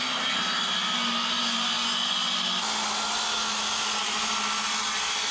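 Circular saw cutting lengthwise along a wooden form board, running steadily under load from just after the start and stopping at the end of the cut.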